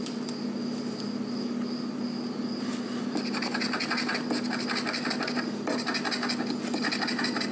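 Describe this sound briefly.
An instant lottery scratch-off ticket being scratched, its coating scraped off in several spells of quick rapid strokes separated by short pauses.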